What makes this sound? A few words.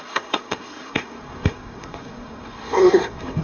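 dog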